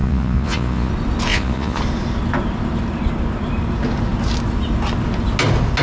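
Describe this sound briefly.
Scattered light metal clicks and knocks as nuts are turned by hand on the steel leveling bolts under a gutter miter station.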